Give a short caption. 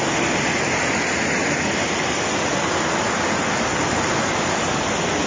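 Steady rushing splash of a large park fountain, its tall water jet falling into tiered pools.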